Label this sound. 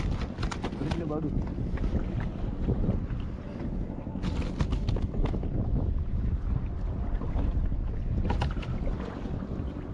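wind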